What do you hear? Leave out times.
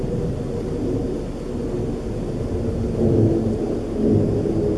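Low, wavering rumble of a Boeing 747-400 airliner's four jet engines heard from far below as it cruises high overhead, swelling and fading unevenly.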